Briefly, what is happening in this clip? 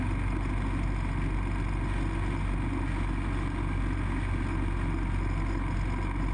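Cruiser motorcycle running steadily at road speed, its engine note low and even under a constant wash of wind and road noise.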